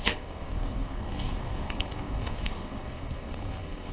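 Tarot cards handled and laid down on a cloth-covered table: a few light, irregular clicks and flicks of card stock, over a steady low hum.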